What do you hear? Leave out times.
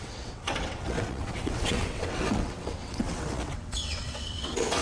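Irregular metallic clanks and knocks as a rebuilt small-block V8 hanging from an engine hoist is lowered into a pickup's engine bay and guided into place by hand.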